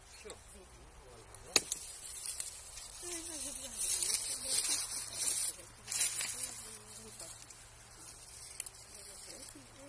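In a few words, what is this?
pruning shears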